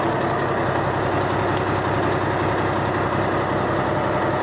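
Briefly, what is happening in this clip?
Cat 627E scraper's diesel engine running at a steady idle.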